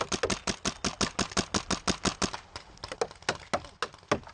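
Paintball marker firing rapid cover fire, a fast even string of about nine shots a second for a couple of seconds, then slowing to about four shots a second.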